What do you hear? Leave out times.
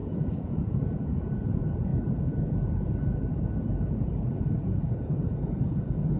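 Steady cabin noise of a jet airliner in flight, heard from inside near the wing: a low rumble of the engines and airflow with a faint steady whine above it.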